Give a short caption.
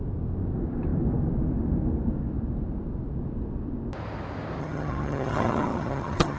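Outdoor street ambience: a steady low rumble of traffic-like noise.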